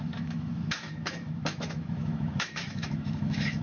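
Aluminium loading ramps clanking as they are handled and set down on paving: about four sharp metal knocks, the loudest near the end, over a steady low hum of an idling engine.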